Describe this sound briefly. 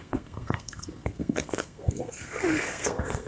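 Close-miked biting and chewing of a hard chocolate-coated ice cream bar: a dense run of sharp crunches and clicks as the frozen coating breaks in the mouth.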